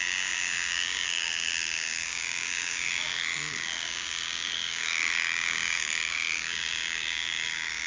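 Electric hair trimmer buzzing steadily as it edges a hairline, its tone wavering slightly.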